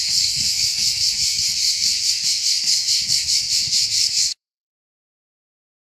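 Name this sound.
cicada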